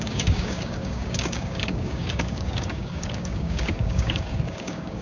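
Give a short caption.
Footsteps on frosty grass and a three-wheeled golf push cart rolling, with clubs clinking in the bag in short irregular clicks, over a low wind rumble on the microphone.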